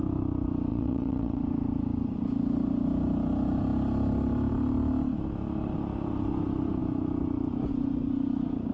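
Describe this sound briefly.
Honda CT125's single-cylinder 125 cc four-stroke engine running steadily while riding, its note shifting a little with the throttle, over a low rumble.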